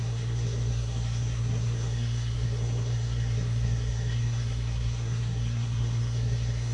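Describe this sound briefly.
Truck engine running steadily to drive the boom truck's hydraulic PTO pump, heard from inside the crane cab as a low hum with a faint steady whine.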